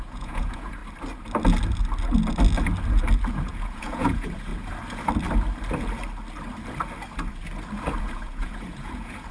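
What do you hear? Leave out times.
Six-person outrigger canoe under paddle: repeated splashes of paddle blades entering and pulling through the water, with water rushing and slapping along the hull. Wind buffets the microphone.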